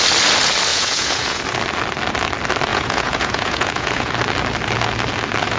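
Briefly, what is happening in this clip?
Steady rain falling.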